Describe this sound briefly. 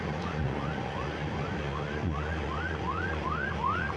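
Steady rumble of a motorcycle riding in city traffic.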